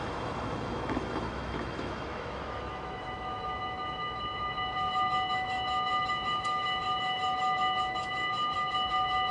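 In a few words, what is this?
level crossing bell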